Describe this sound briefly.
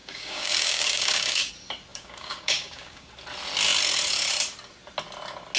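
Hand-cranked circular sock machine knitting round after round.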